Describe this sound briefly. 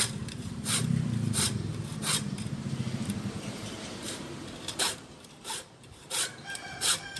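Saw file rasping across the teeth of a wood handsaw clamped in a vise, in quick, regular strokes one after another, sharpening the teeth back to their original shape.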